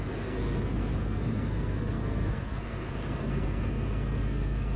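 Aviation fuel truck's engine idling steadily, a constant low hum.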